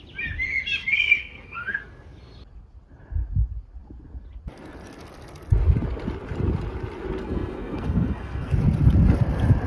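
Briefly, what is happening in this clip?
Riding noise from a bicycle on a dirt forest trail and gravel road: wind on the microphone and tyre rumble, in several stretches that start and stop abruptly.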